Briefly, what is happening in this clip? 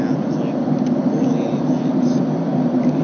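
Loud, steady low rush of cabin noise inside a passenger plane in flight, the engine and airflow noise heard from a seat.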